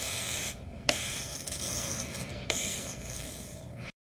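Handheld wand sprayer misting carpet spot pre-treatment onto carpet in long hissing sprays. The first spray stops just under a second in. Two more follow, each starting with a click, and the last fades out near the end.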